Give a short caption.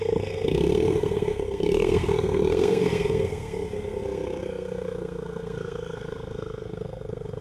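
1991 Honda Z50R's small four-stroke single-cylinder engine idling steadily.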